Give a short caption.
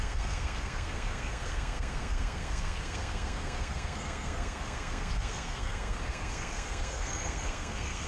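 Creekside outdoor ambience.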